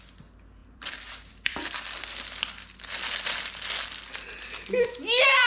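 Gift wrapping and a paper gift bag rustling and crinkling as a present is pulled out, with one sharp crack about two seconds in. Near the end, excited repeated shouts of "Yeah!"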